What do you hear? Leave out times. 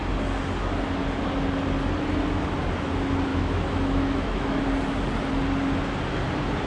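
Railway station ambience: a steady mechanical hum holding one constant low tone over an even rushing noise, unchanging throughout.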